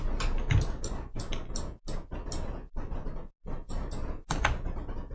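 Quick, irregular clicking of computer keys and mouse buttons, several clicks a second.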